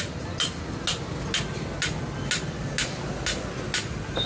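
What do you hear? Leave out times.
Hammer striking metal motorcycle front-fork parts.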